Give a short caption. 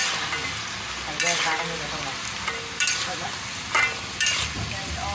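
Metal spatula scraping and clanking against a wok in irregular strokes over a steady sizzle of stir-frying. The strokes come in clusters.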